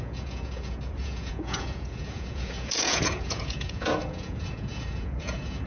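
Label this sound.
hex key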